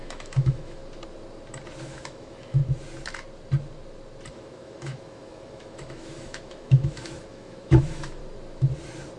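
Scattered clicks of a computer keyboard and mouse, about ten spread unevenly, some in quick pairs, over a faint steady hum.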